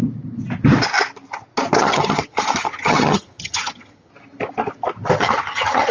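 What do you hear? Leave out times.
Foil-wrapped trading card packs crinkling and rustling as a stack of them is shuffled and squared up by hand, in irregular bursts with brief pauses.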